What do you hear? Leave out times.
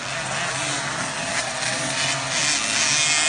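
Several 50cc two-stroke motocross bikes racing on a dirt track, their engines revving up and down in overlapping whines that rise and fall as the riders work the throttle.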